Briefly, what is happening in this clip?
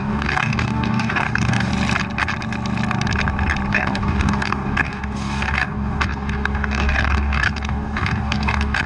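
A small boat's outboard engine running hard at speed, with many short knocks and splashes as the hull slams through the chop and spray.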